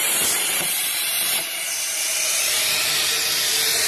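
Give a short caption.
CNC plasma cutting torch cutting steel, a loud steady hiss.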